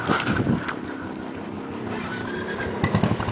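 Motorcycle engine running close by, its firing pulses more regular in the second half.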